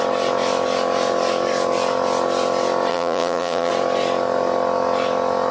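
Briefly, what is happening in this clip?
Electric vacuum pump of a Virutex SVE670 vacuum clamp running with a steady hum, while sandpaper on a hand sanding block is rubbed in strokes over the edge of a wooden board.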